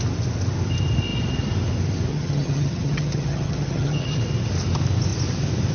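Steady low outdoor rumble, with two brief, faint high-pitched squeaks about one and four seconds in, and a few light ticks.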